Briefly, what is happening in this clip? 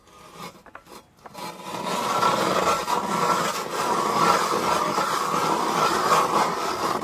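Ice auger boring a hole through lake ice, its blades grinding and scraping steadily.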